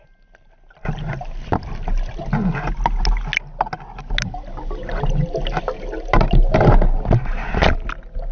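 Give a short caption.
Water sloshing and gurgling around a handheld camera as a diver moves through the water up toward the surface, with many sharp irregular knocks and clicks of handling, over a steady low hum.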